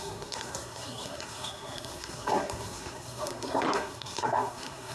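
Spatula scraping and pushing thick, cooked besan dough around a non-stick kadhai: a few irregular scrapes and squelches, the strongest about four seconds in. The batter is being stirred without stopping as it thickens into a lump-free dough ball.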